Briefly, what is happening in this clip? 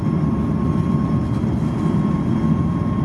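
Boeing 737 MAX cabin noise while taxiing, heard from inside over the wing: the CFM LEAP-1B engines at low taxi thrust give a steady low rumble with a steady whine above it, with no build-up in power yet.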